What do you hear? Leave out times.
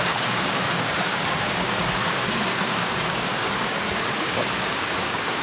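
Mountain stream rushing steadily over rocks, with a few short low thumps here and there.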